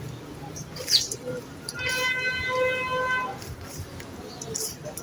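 Hands working dry, crumbly ground bait of soil and bran in a steel bowl: faint gritty rustling and scraping. Around the middle, a steady pitched tone with several overtones sounds for about a second and a half in the background.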